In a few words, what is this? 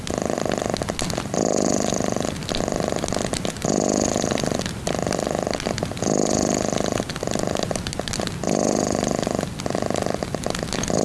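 cat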